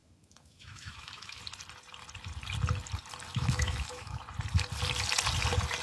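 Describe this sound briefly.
Sausages and pork frying in a pan over wood embers.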